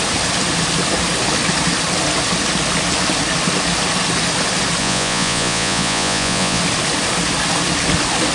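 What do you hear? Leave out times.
A small waterfall and a shallow stream cascade splashing over rocks.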